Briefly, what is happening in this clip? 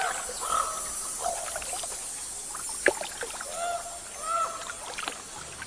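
Birds chirping in short, repeated, arching calls over a steady outdoor hiss, with a few faint clicks.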